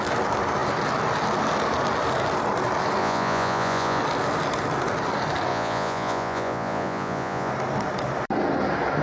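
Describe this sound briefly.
Bachmann OO-gauge USA tank model locomotive running round the track with a train of eight coaches in tow, the wheels and coaches rolling steadily on the rails. It pulls the load easily at well under half power on the controller.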